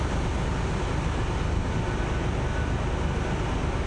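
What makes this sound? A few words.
ship engine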